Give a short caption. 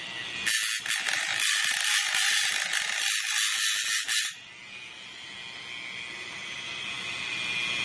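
Dremel rotary tool with an EZ Lock metal cut-off wheel cutting the weld of an AK muzzle nut.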